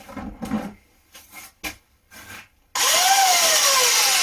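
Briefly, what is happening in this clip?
Old VEB Geringswalde corded electric drill test-run, its first start showing the decades-old drill still works.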